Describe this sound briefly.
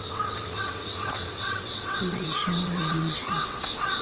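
Insects chirping in a steady, pulsing trill.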